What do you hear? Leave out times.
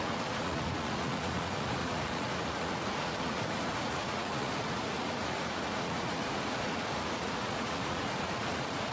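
Heavy rain pouring steadily.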